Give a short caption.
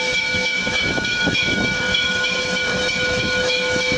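Canadian National 3254, a 2-8-2 steam locomotive, venting steam as it moves slowly: a steady hiss carrying several held whistle-like tones, over a low, uneven rumble.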